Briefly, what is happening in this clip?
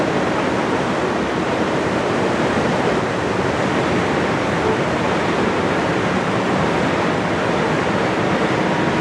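Steady rush of a fast river mixed with the rolling rumble of a coal train of hopper cars passing along the far bank.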